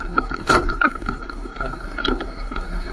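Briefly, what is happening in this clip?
Mountain bike rolling over a rough forest trail: a steady rattle and rumble from the bike and its mounted camera, with sharp knocks as it jolts over bumps.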